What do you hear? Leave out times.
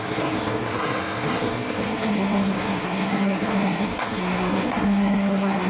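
Steady fan-like noise of kitchen ventilation, with a few light clinks and taps of a metal spoon against a stainless steel ring mold as couscous is spooned in and packed down.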